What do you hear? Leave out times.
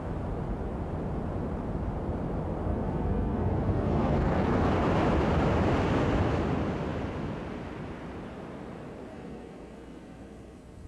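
Sea surf washing onto a sandy beach, a steady rush that swells and falls several times.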